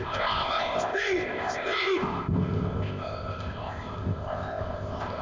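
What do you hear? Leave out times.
Futsal ball being kicked and bouncing on a hard gym floor, in scattered thuds, under bouts of calling and shouting voices that carry through the gym.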